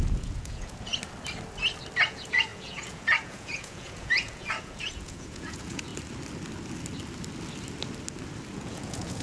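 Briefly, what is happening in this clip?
Burning straw crackling and rustling.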